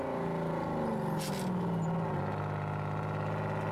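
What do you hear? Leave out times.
Detroit Diesel 6-71 two-stroke inline-six in a Ford L9000 truck, heard from inside the cab as it pulls uphill.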